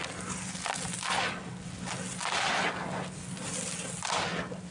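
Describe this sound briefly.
Hands scooping, squeezing and crumbling dry red dirt in a plastic tub.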